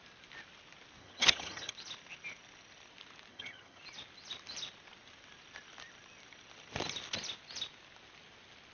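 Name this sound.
bird wings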